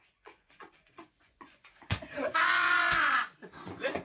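A young man's loud, drawn-out shout of "Ah!" about two seconds in, held for nearly a second, after a quiet stretch of faint small sounds.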